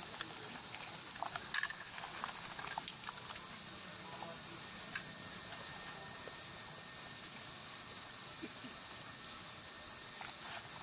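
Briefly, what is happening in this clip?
Steady, high-pitched insect chorus, with a few light clicks and knocks.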